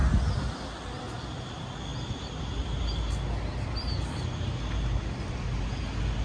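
Outdoor ambience in a town square: a steady low rumble with a few faint, high bird chirps over it.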